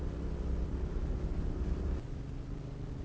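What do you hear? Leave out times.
Royal Enfield Interceptor 650's parallel-twin engine running steadily while the motorcycle cruises along the road, heard as a muffled, low note.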